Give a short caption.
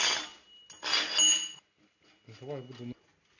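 Electric hoist running under load as a quarter-ton granite blank is lifted, over a steady workshop din; it is louder.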